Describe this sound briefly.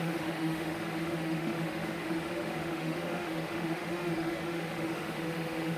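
Steady hum of a switched-on MultiPro TIG315AD inverter TIG welder and its water cooler running idle.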